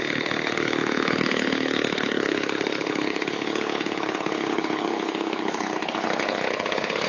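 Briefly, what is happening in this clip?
1949 Lombard OMS chainsaw's Homelite-built two-stroke engine running on its first start after a complete overhaul, with no bar or chain fitted.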